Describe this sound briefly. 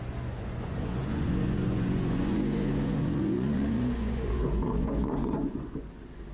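BMW M4 twin-turbo straight-six accelerating hard several times, its note climbing and dropping back through the gear changes. The exhaust crackles and pops when the throttle is lifted.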